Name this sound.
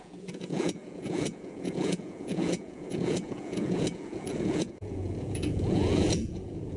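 impact wrench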